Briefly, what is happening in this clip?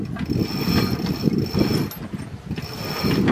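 Wind buffeting the microphone on a sailboat under sail.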